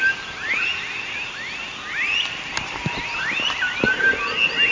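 Night chorus of frogs calling: many short, overlapping chirps that each sweep upward in pitch, with a few soft knocks in between.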